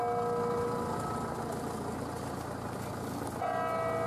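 Two strokes of a bronze church bell from an eight-bell ring cast by Ottolina in 1951, several seconds apart. The first rings out and fades over the first second, and a second stroke sounds near the end and begins to ring.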